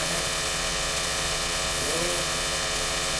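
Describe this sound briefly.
Steady electrical hum and buzz, a dense ladder of even tones running unchanged through the recording: interference noise that the uploader blames on the inverter-powered lights.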